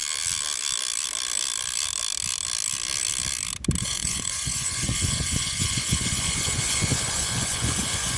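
Fly reel's click-and-pawl drag buzzing steadily as line is pulled off, with an uneven low rumble underneath from about three and a half seconds in.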